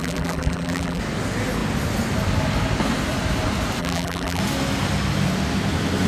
Urban soundscape in the morning of the pontevedra neighborhood in the city of Bogota, where you can hear the sound of the wind and traffic, where you can hear the sounds of cars and motorcycles.
You can also hear the sound of street vendors and some voices of passersby.